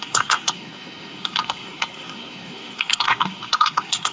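Typing on a computer keyboard: a quick run of keystrokes at the start, a near-quiet pause with a couple of single key presses, then steady typing again from about three seconds in.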